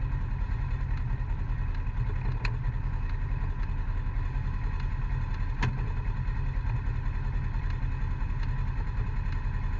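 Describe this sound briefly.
Off-road side-by-side engine idling steadily close by, with a strong low rumble.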